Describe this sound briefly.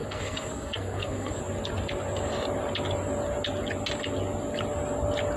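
Scattered small clicks and crackles of balot eggshells being cracked and peeled by hand, about a dozen sharp ticks.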